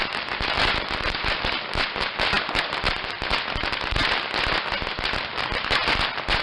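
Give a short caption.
Ground fountain firework spraying sparks, with a dense, continuous crackle of sharp pops over a steady hiss.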